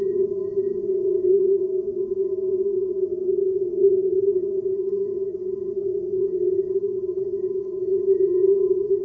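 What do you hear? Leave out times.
A singing bowl sounding one long, steady tone that swells and ebbs slowly in loudness.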